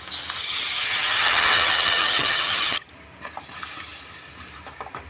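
Water poured into hot oil and fried onion-spice masala in a kadhai, hissing and sizzling loudly and then stopping abruptly about three seconds in. This is followed by quieter stirring of the masala with a plastic spoon.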